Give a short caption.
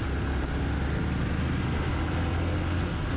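Motorcycle riding along a road: its engine drones steadily under the rush of wind on the microphone.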